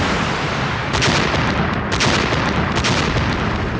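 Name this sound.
explosion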